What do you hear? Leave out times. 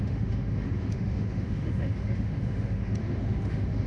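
Outdoor ambience of distant people's voices over a steady low rumble.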